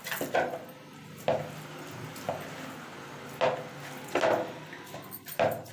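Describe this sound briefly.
Hands kneading soft momo dough in a bowl.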